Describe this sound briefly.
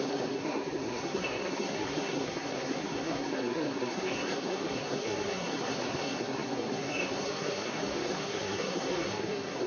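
Large-format UV inkjet printer running: a steady loud machine hum with a faint high whine.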